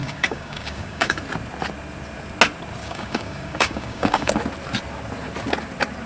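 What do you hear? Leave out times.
Hard plastic clicks and knocks from a clear six-egg camping case being unlatched and its lid lifted off.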